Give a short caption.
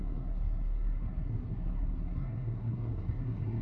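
Deutz-Fahr 6185 TTV tractor's six-cylinder diesel running steadily under load, heard from inside the cab, while pulling a Samson PG18 slurry tanker. It is a low, even drone with a faint whine above it.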